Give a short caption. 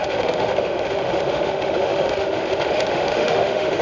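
Mountain bike being ridden on a trail: a steady whirring with scattered rattles and sharp clicks from the bike.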